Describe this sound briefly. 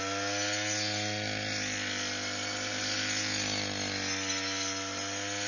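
Brush cutter engine running at high revs, driving a 12-inch circular-saw blade through thick grass.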